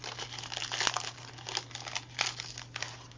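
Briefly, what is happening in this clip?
Foil wrapper of a Donruss Optic basketball card pack being torn open and crinkled in the hands.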